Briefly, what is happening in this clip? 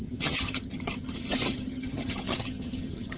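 Clear plastic cosmetic pouches crinkling as they are handled on a store shelf.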